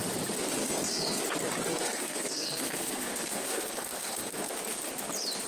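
Forest ambience with a bird giving a few short, high chirps that slide downward, about three in all, over a faint steady hiss and scattered light clicks.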